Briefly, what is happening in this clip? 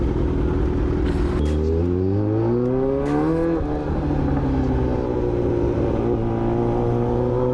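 Kawasaki Z900's inline-four engine under way. It holds a low steady note.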